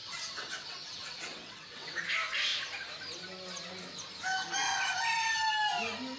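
A flock of chickens peeping and clucking, with a rooster crowing once from about four seconds in, a long call of nearly two seconds that drops in pitch at the end.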